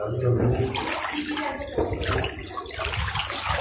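River water splashing and sloshing as people wade waist-deep and handle a fishing net, with faint voices.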